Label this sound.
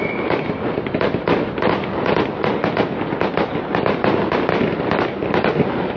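fireworks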